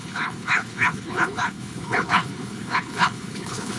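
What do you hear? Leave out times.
An animal giving about a dozen short, sharp calls, the first the loudest.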